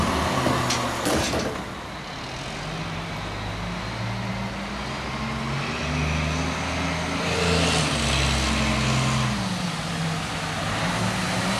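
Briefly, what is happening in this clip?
CCC garbage truck engine running.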